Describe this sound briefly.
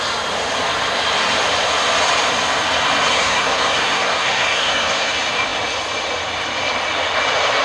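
Avro Vulcan XH558's four Rolls-Royce Olympus jet engines running on the runway.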